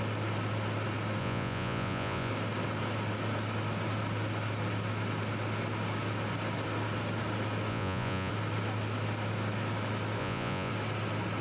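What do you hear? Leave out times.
Light aircraft's piston engine and propeller running steadily in cruise flight: a loud, even low hum with a rushing noise above it.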